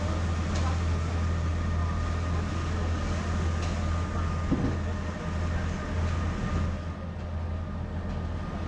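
Tour boat's engine running with a steady low drone, with a brief louder sound about four and a half seconds in.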